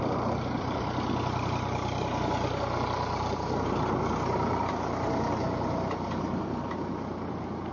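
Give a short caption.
Steady low rumble and hiss of background noise.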